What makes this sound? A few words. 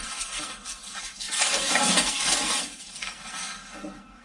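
paper wrapping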